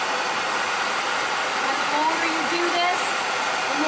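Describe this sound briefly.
Handheld hair dryer running steadily, blowing close over paper: a constant rush of air with a steady whine in it. A voice comes through over it several times.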